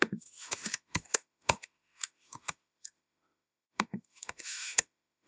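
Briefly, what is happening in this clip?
Scattered keystrokes on a computer keyboard and mouse clicks, irregular and sparse, coming in little runs with short pauses between them.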